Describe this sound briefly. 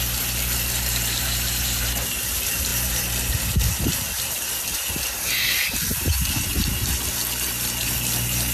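Garden hose spraying steadily onto an air-conditioner condenser coil, the stream spread by a thumb over the hose end, washing packed dirt out of the fins.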